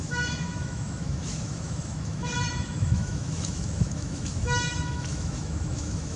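A horn, most likely a vehicle horn, sounding three times. Each toot lasts about a second at a steady pitch, and the toots come about two seconds apart. A low wind rumble on the microphone runs underneath.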